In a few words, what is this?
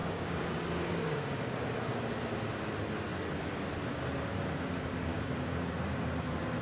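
car engine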